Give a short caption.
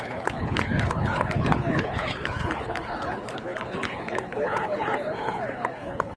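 Spectators and teammates shouting and cheering encouragement to runners.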